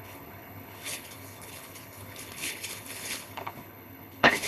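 Salt shaken from a cardboard box onto vegetables heaped on aluminium foil, heard as a few soft patters over a low steady hum. Near the end comes a short, loud rustle.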